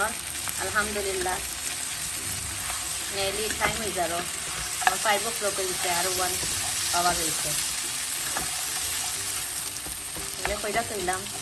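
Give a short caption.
Meat and onions sizzling as they fry in a non-stick wok, with a steady hiss, while a plastic spatula stirs and scrapes the food around the pan at intervals.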